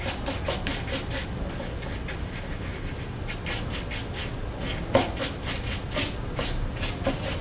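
Paintbrush stroking across watercolour paper: faint, quick swishes a few times a second, with a slightly louder tap about four and a half seconds in.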